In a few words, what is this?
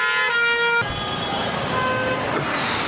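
vehicle horn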